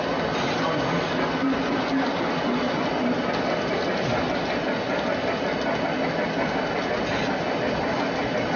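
Model train cars rolling past on the layout track: a steady running rumble of wheels and motors, with a few short clicks.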